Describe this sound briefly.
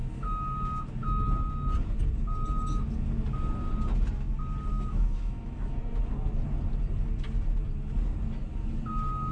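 Cat 323F excavator's diesel engine running steadily, heard from inside the cab.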